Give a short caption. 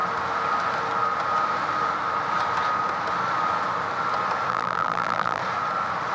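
HO-scale model freight cars rolling past on the track: a steady rolling rumble with a constant high whine and a few faint wheel clicks.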